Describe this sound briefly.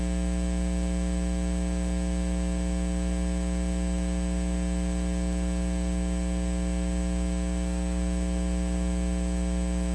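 Steady low electrical mains hum with a faint hiss, unchanging throughout.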